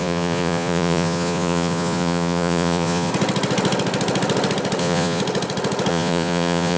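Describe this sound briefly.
Briggs & Stratton Powerbuilt 4155 (Intek 15.5 HP OHV, 500cc) single-cylinder ride-on mower engine running steadily at a constant speed. It is newly fitted and has no throttle cable connected.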